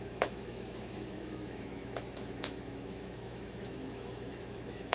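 A cockatoo chewing a wooden toy: about five short, sharp clicks and cracks from its beak on the wood and chain, one near the start, three close together in the middle and one near the end, over a steady low hum.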